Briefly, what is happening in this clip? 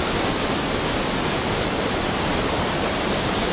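River water pouring over a weir, a steady, unbroken rush of falling and splashing water.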